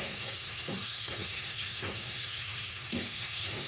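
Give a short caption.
Blended chilli paste, fried in oil until crisp, sizzling in a metal wok as pineapple chunks are stirred through it. A metal spatula scrapes and knocks against the pan.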